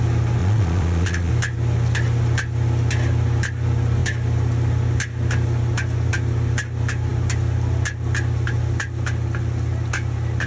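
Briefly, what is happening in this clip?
Steady low roar of a hawker's wok stove.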